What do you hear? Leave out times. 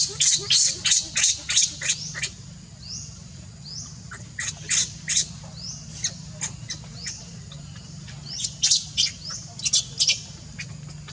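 Baby macaque screaming in runs of rapid, shrill, high-pitched squeals.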